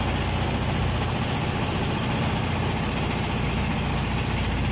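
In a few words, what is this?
boat engine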